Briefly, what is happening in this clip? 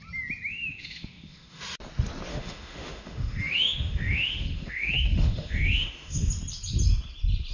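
Several woodland songbirds singing and chirping.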